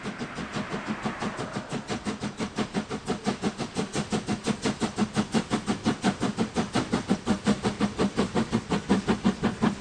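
Steam locomotive chuffing, its exhaust beating in a quick, even rhythm of about four to five beats a second.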